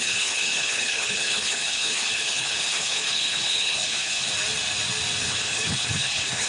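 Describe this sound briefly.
Worx WG368E 40V cordless electric chainsaw running with a steady high-pitched motor whine.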